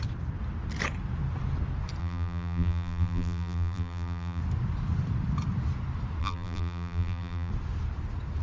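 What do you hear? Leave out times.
Light metallic clicks and clinks as the small metal parts of a Pathfinder camp stove, its burner and stand, are handled and set in place, over a steady low rumble.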